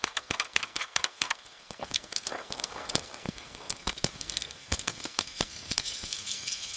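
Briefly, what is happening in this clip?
Hand staple gun driving staples through quarter-inch plywood into a wooden frame: a rapid, irregular run of sharp clacks.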